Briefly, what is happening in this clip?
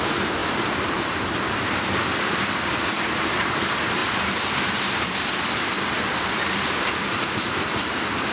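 Freight train cars rolling past close by: a steady, loud rush of steel wheels on the rails, with repeated clicks as the wheels cross the rail joints.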